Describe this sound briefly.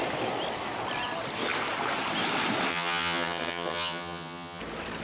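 Waves washing on a shore, with short high bird calls now and then.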